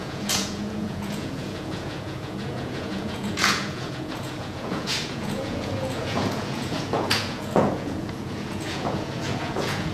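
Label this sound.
clicks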